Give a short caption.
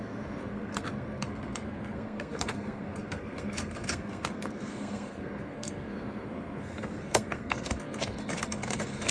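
Small irregular clicks and taps of a precision screwdriver with a T5 Torx bit working screws out of a laptop's bottom case, bunched in clusters, over a steady low hum.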